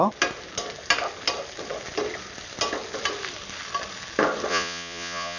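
Sliced carrot and zucchini sizzling in hot oil in a wok as they are stir-fried with a wooden spoon, with frequent light clicks and scrapes of the spoon against the pan.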